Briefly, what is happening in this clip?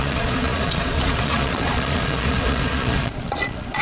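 Mie goreng noodles sizzling in a pan while a spatula clacks and scrapes against it.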